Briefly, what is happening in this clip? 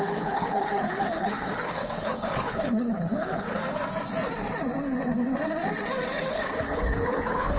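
Xtra Speed D110 1/10-scale RC crawler's 550 brushed electric motor and geared drivetrain whining as it crawls over rock, the pitch wavering up and down with the throttle.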